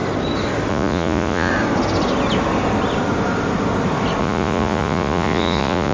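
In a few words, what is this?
airliner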